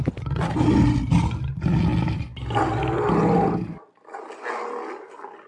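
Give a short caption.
Creature roars laid over the footage.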